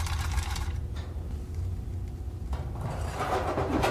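Dry wood chips rattling as they are poured into a small metal smoker chip basket. About three seconds in, the basket scrapes as it slides into the smoker's chip port and seats with a click.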